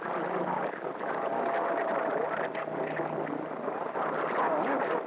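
Tram D201 CB base station switching back to receive on 27.025 MHz (channel 6): a click as the microphone is unkeyed, then a steady wash of static with garbled, overlapping distant voices and a faint steady whistle from a carrier underneath.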